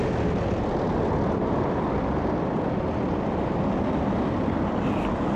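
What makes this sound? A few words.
station ambience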